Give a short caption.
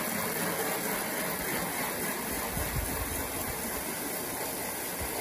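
Hose spray of water hissing and splashing steadily on corrugated galvanized steel roofing panels, rinsing off the acid used to rust them.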